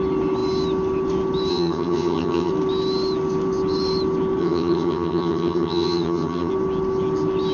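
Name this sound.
eaglet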